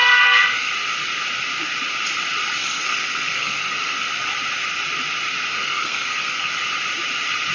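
Steady, even hiss of background noise with no distinct sound in it: room tone of the recording. A faint, brief tone trails off in the first moment.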